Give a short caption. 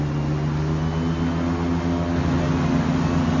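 Airboat engine and air propeller running under way.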